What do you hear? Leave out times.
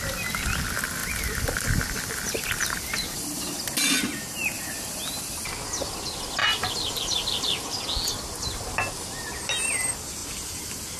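Small birds chirping and singing.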